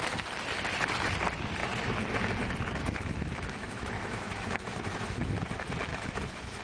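Bicycle tyres rolling fast over a gravel road, a steady crunching rattle of loose stones, with wind buffeting the microphone.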